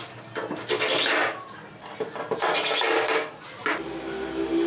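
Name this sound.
impact driver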